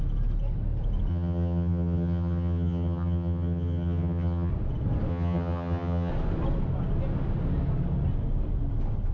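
City bus running, heard from inside the passenger cabin: a steady low engine drone with road and rattle noise as it drives, a little busier for a few seconds past the middle.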